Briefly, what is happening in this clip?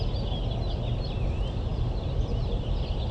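A dense chorus of many birds chirping, a mass of quick high chirps that swells and fades in waves, over a steady low hum.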